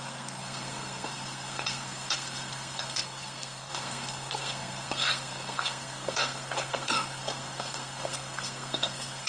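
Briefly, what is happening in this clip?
Spatula scraping and tapping in a stainless-steel fry pan as scrambled eggs are scooped out onto plates: scattered short metal scrapes and clicks.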